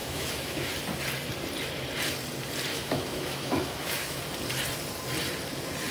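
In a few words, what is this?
stirring spatula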